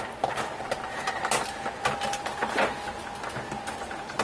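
Scattered light clicks and taps of hard plastic toy parts and packaging being handled, with two sharper clicks about a second and a half and three seconds in.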